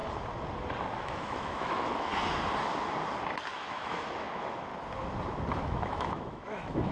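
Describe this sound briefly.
Ice skate blades scraping and carving on rink ice, with rushing wind over a helmet-mounted camera microphone. Indistinct players' voices are mixed in.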